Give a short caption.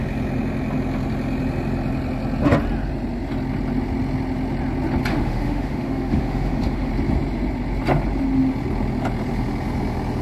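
Manitou TLB 740S backhoe loader's diesel engine running steadily as the backhoe arm digs and lifts sand.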